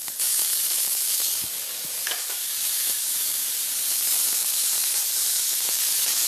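Lamb rib chops sizzling on a hot ridged bulgogi grill pan: a steady hiss with a few faint crackles, getting louder about half a second in.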